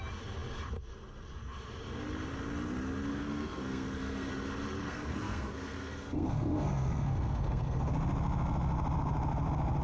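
Motorcycle engine accelerating, its pitch climbing in steps as it runs up through the gears. About six seconds in it cuts abruptly to a much louder, steady engine sound.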